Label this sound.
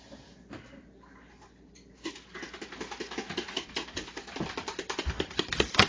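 fork whisking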